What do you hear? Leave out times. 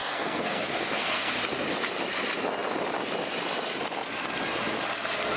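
Diesel engines of buses running steadily as the buses drive past and around the track, a dense, even noise.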